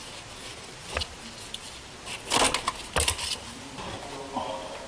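A light click, then two short bursts of metallic clatter and rattling as a makeshift wrench and hand work at an oil filter under the hood.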